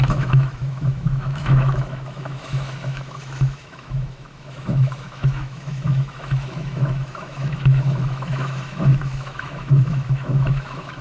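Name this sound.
kayak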